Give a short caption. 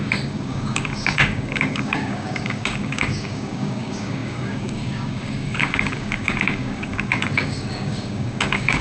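AULA F98 Pro mechanical keyboard with transparent PC keycaps being typed on: sharp key clacks in short bursts of several keystrokes.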